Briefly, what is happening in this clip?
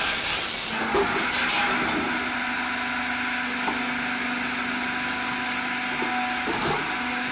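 Trailer-mounted firewood processor running steadily.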